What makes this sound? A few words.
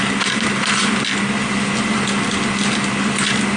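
polishing cloth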